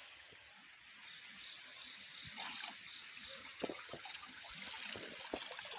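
Small splashes and trickling water from wading in a shallow pond at night, over a steady high-pitched whine.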